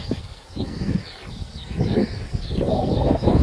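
Small birds chirping high and repeatedly over open moorland, with a low rumble of wind on the microphone that grows louder toward the end.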